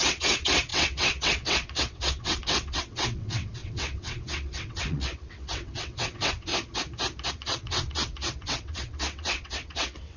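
Hand-held trigger spray bottle misting water into a glass terrarium. The trigger is squeezed in quick, even strokes, about four a second, each a short hiss of spray, and they stop about a second before the end.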